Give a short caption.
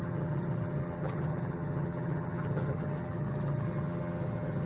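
Bobcat 843 skid steer's four-cylinder diesel engine running steadily at an even speed.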